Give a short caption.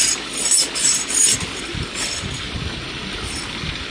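Machete chopping and splitting a green bamboo pole.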